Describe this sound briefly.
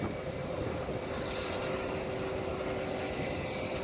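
Jet airliner engines running at idle while the planes taxi and line up, a steady rumble with a steady whine that does not rise.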